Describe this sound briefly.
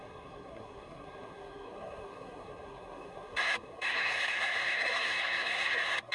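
Radio scanner hissing with harsh static that switches on and off abruptly.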